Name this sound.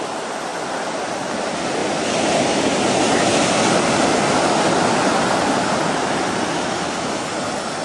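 ocean surf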